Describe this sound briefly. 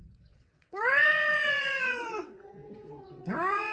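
Domestic cat yowling.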